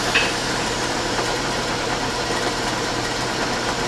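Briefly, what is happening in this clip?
Vertical milling machine running, a roughing end mill squaring up a metal exhaust-manifold spacer held in the vise: a steady machine hum with a few sharp clicks.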